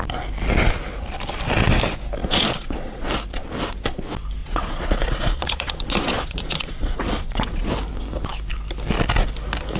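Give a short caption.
Close-up bites into a slab of powdery, crumbly frozen ice, with soft crunches and crumbling as pieces break off and are chewed, over and over at an irregular pace.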